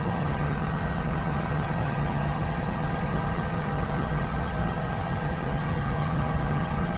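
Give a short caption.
Hummer H2's electric air-suspension compressor running with a steady hum, inflating the rear air springs to raise the truck.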